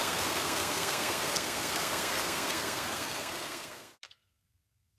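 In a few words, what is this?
rain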